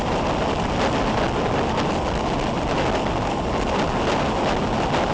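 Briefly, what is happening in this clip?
Loud, steady wind rush on the microphone of a motorcycle-mounted camera at road speed, with the motorcycle's running noise mixed in.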